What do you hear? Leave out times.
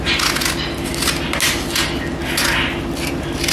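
Small knife cutting wedges from a ripe peach held in the hand.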